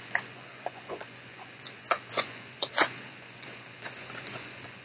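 Sticky-note paper being handled and folded by hand: irregular, crisp little clicks and crackles of paper, the loudest about three seconds in.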